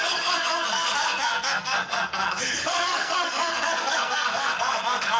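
A man's loud, mocking villain's laugh from a recorded drama soundtrack, played over the show's loudspeakers.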